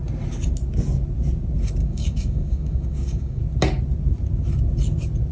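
Wooden knitting needles and yarn worked by hand as knit stitches are made: faint rubbing and scraping of yarn on the needles with light clicks of the needle tips, one sharper click about four seconds in.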